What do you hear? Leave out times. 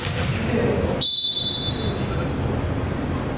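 Referee's whistle.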